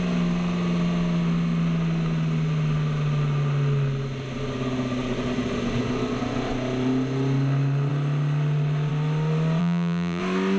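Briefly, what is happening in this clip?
Classic motorcycle's engine heard from the rider's seat. It runs steadily.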